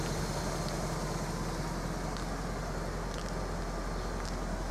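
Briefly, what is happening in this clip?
1997 Jaguar XK8's 4.0-litre V8 idling steadily.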